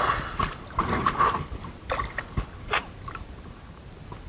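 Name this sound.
water splashing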